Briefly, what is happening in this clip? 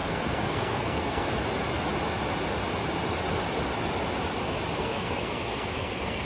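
Mountain stream rapids rushing over boulders: a loud, steady roar of white water, the stream high and fast after rain.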